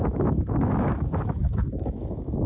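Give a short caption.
Wind buffeting the camera's microphone on an exposed summit.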